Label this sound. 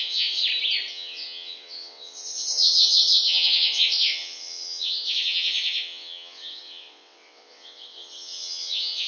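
songbird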